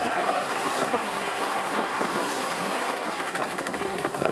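Bell 206 JetRanger-type turbine helicopter running on the ground with its two-blade rotor turning: a steady turbine whine over rotor chop. A brief low rumble cuts off abruptly a fraction of half a second in.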